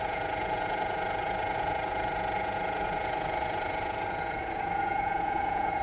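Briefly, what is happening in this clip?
Two-post vehicle lift running steadily as it lowers a recovery truck body onto a van chassis.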